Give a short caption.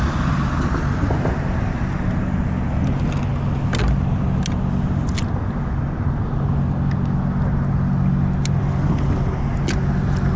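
Boat motor running steadily at low speed with an even low hum, holding the boat on a spot against the current. A few sharp clicks sound over it.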